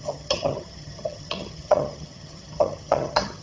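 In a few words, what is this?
spoon and pot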